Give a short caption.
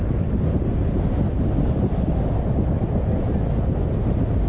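Steady low rumble of a moving car's road and wind noise, with wind buffeting the microphone.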